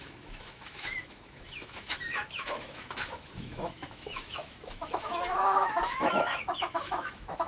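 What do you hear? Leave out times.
A small flock of domestic chickens clucking as they feed, with many short sharp taps of pecking.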